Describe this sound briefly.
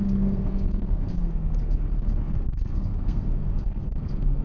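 Ford Focus RS's 2.3-litre turbocharged four-cylinder engine under a full-throttle third-gear pull, heard inside the cabin.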